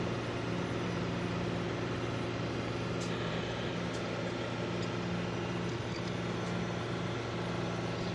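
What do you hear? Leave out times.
Heavy rotator tow truck's diesel engine running steadily at a constant speed, a low, even hum.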